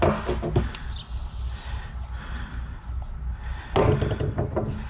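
A few light clicks and knocks of hard plastic being handled on top of a plastic barrel, with one sharp tap about four seconds in.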